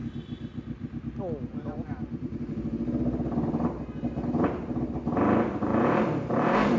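Honda CBR250RR's parallel-twin engine starting just after the beginning and idling with a fast, even pulse. In the second half it is revved in a series of quick throttle blips, each rising and falling.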